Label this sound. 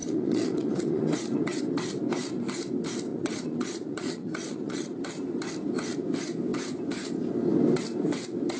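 hammer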